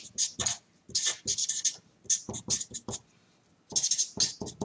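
Felt-tip marker writing on paper: many short strokes in quick runs, with a pause of about half a second a little after three seconds in.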